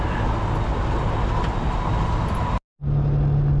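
Semi-truck engine drone and road noise heard inside the cab while driving. About three-quarters of the way in, the sound cuts out for a moment and comes back with a steadier, deeper hum.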